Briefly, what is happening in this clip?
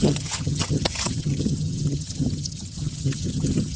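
Molten lava pouring over a rock ledge, with scattered sharp crackles and ticks from its cooling crust over an uneven low rumbling noise that swells and falls.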